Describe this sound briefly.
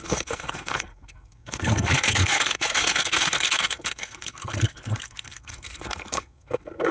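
Hands working small plastic model-car parts on a bench: scattered clicks and taps.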